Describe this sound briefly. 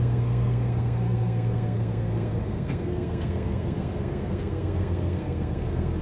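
Scania N230UD double-decker's five-cylinder diesel engine heard from inside the bus while it is under way.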